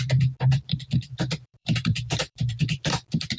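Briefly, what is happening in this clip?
Paper banknotes being handled: a rapid, uneven run of faint crisp clicks and flicks.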